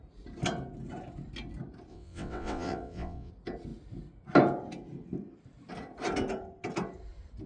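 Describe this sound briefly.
Irregular metal clinks and knocks from a scythe being repaired: the blade, its metal fixing ring and the wooden snath are handled and tapped together.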